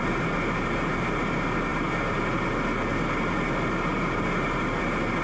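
Steady drone of a Piper Meridian M500's Pratt & Whitney PT6A turboprop engine and propeller heard from inside the cockpit in flight, an even rushing noise with a constant hum and a few steady whining tones.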